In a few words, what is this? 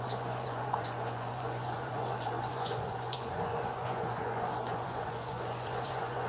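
cricket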